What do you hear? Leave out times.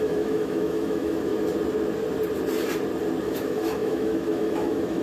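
Steady hum and rush of a gas flame heating a ladle of Babbitt metal, with a few light clicks and taps.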